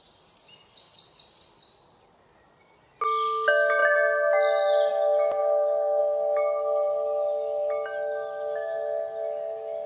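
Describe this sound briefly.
Birds chirping in quick high trills.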